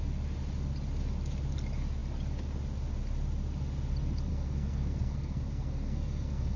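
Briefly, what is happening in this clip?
Vehicle engine running steadily at low revs, an even low drone.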